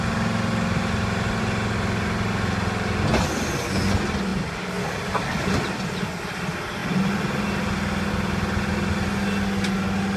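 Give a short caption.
John Deere 304J compact wheel loader's diesel engine running as it manoeuvres.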